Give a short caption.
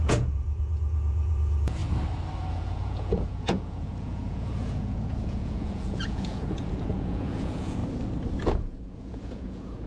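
Low steady rumble of a car running, heard inside the cabin.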